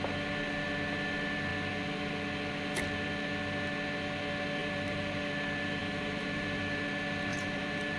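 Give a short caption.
Fullextruder PRO desktop filament extruder running.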